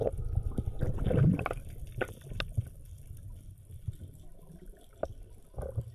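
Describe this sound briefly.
Underwater sound heard through a camera in its housing during a freedive: a muffled, steady low rush of water with scattered sharp clicks and a few gurgles.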